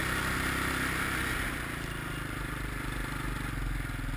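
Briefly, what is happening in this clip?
ATV engine running steadily as the quad rides along a snowy trail.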